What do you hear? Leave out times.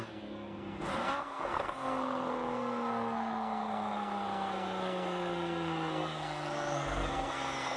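Porsche 991.2 Carrera 4S twin-turbo flat-six through Fabspeed sport headers and sport cats with the exhaust valves open. It accelerates and lets off again and again, its pitch climbing and falling, and the sound breaks off abruptly a few times where passes are cut together.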